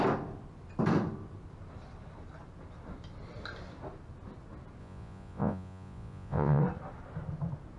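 Knocks and clatter of PVC pipe fittings and a plastic 5-gallon bucket being handled and set down. There are four sharp knocks, two close together near the start and two more about five to six and a half seconds in, with fainter clatters between.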